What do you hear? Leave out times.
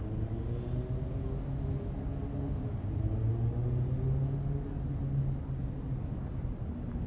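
A road vehicle's engine accelerating past.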